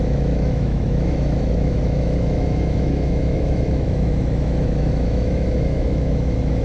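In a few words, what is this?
motorcycle engine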